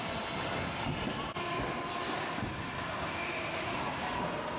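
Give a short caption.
Steady rolling rumble and clatter of wheels on the ramps of an indoor skatepark.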